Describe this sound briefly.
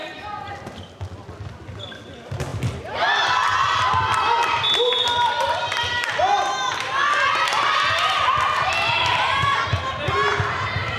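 A handball bouncing on a sports-hall floor during play, under many voices shouting and calling at once, echoing in the large hall.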